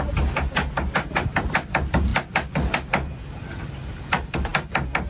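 A knife chopping rapidly on a cutting board, even strikes about six a second, with a pause of about a second a little past the middle before the chopping resumes.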